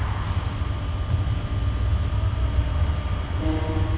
Colloredo-Mansfeld Palace Praha, Česká republika - In the Dancing Hall
The dance hall of the half-forgotten Baroque palace near Charles Bridge. It was built around 1735 for the Prince Vinzenz Paul Mansfeld. Sculptures on the portal and a fountain with a statue of Neptune in the courtyard were most likely made in Matiáš Braun’s workshop. In mid-19th century a neighbouring house was attached to the Palace and a passage was created on the right side of the main façade.